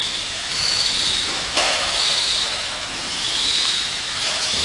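Radio-controlled off-road buggies running on an indoor dirt track: a high motor and gear whine that rises and falls with the throttle over a steady hiss of tyres, with one sharp knock a little under two seconds in.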